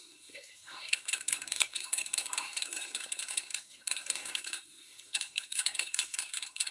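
A baby rabbit drinking from a cage water bottle, its licking at the metal sipper spout making rapid clicking. The clicking comes in runs broken by short pauses.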